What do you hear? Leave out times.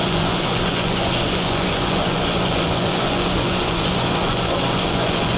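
Battered whiting fish frying: a steady, even sizzle.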